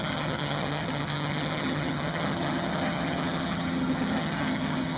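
Several street stock race cars running at speed around the oval, a steady loud engine din whose pitch wavers as the cars go by.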